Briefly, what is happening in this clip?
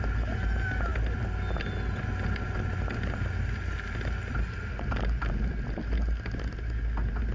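Lifted Suzuki Sidekick driving over packed snow: a steady engine and drivetrain sound under a heavy low rumble, with scattered clicks and rattles. The camera is mounted outside the vehicle, so wind on the microphone adds to the rumble.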